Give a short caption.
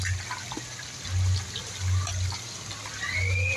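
A spoon stirring a liquid soy-sauce-and-oil marinade in a plastic tub, with sloshing and scattered clicks of the spoon against the plastic.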